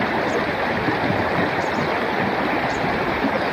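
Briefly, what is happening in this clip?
Shallow stream running over rocks, a faint steady babble.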